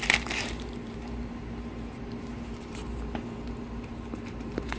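Clear plastic packaging bag crinkling briefly as it is handled, stopping within the first second. After that, a steady low hum continues with a few faint ticks.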